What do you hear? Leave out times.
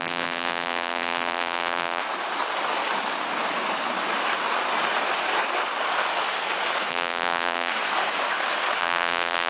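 Steady scraping hiss of snowboard edges sliding over icy, hard-packed snow.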